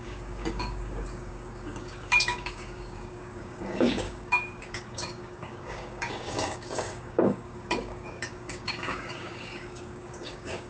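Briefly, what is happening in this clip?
Metal chopsticks and spoon clinking and scraping against a ceramic rice bowl: scattered light clinks, some with a brief ring.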